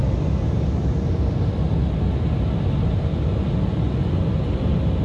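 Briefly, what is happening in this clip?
Airliner cabin noise in flight: the engines and rushing air make a loud, steady low rumble with a faint steady hum above it, heard from inside the cabin.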